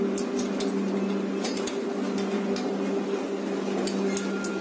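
A steady hum with a low tone and a higher one above it, unchanged throughout, with scattered light clicks and taps of small metal parts and a hex key being handled against a steel printer frame.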